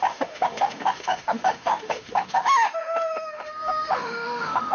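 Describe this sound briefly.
Índio Gigante chickens clucking in fast runs of short clucks.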